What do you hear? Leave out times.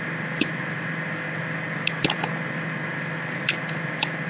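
Computer mouse clicks at irregular intervals, single and in quick pairs like double-clicks, over a steady faint hum and hiss.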